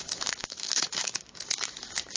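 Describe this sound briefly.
Trading-card pack wrapper crinkling and tearing as a pack is opened and handled: a dense, continuous crackle.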